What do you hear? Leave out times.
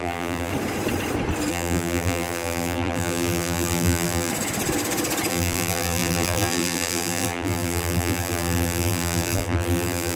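BURT wood lathe running while a turning tool cuts a spinning blue resin blank: a steady scraping hiss over the motor's hum, with a few louder knocks.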